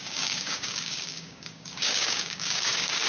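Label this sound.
clothing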